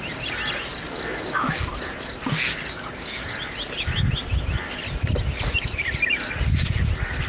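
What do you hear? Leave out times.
Forest ambience: a steady, high, pulsing insect chirr with scattered bird chirps over it, and a few low thumps.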